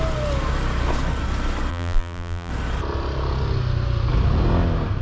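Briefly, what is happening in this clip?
Motor scooter being ridden along a rough dirt trail, its engine running under a steady rushing noise.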